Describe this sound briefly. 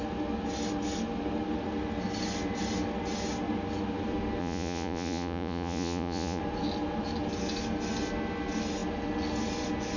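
Aerosol rattle can of AK Interactive grey primer spraying in many short bursts of hiss, some in quick succession, over a steady hum.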